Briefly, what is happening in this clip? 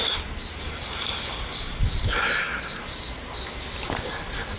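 Crickets chirping in a steady, rapid high-pitched pulse, with scattered short, faint sounds over it.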